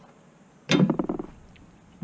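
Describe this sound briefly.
Cordless DeWalt impact driver on a socket extension running down a valve cover bolt.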